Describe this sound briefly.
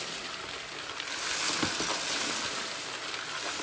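Vacuum cleaner sucking up dry test debris.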